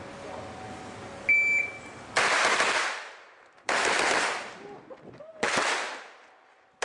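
A shot-timer beep about one and a half seconds in, the start signal, then four bursts of fire from a pistol-caliber carbine, each a rapid string of shots ringing off, about a second and a half apart.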